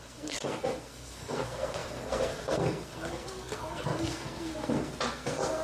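A woman's low, wordless voice sounds come and go, mixed with a few light clinks of a bowl and kitchen utensils.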